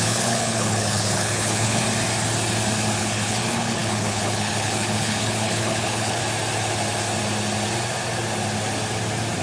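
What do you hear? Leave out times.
Diesel engine of a small crawler bulldozer running steadily.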